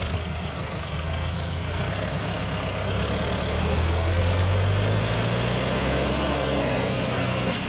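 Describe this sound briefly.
Landini farm tractor's diesel engine running under load as it pulls a loaded trailer across a concrete bridge.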